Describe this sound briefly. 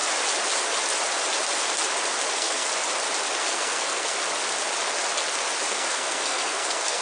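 Mild rain falling steadily on a roof and the ground: an even hiss of fine drops, mostly high in pitch, with no break or change.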